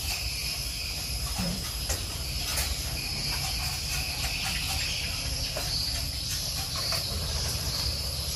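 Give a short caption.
Steady, high-pitched insect chirring in the background.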